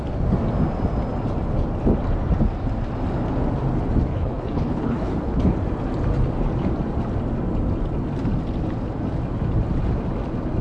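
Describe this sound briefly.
A small fishing boat under way: its engine and the water run as a steady low noise, with wind rushing over the microphone.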